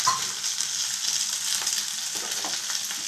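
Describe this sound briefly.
Chopped onions sizzling steadily in hot oil in a kadai.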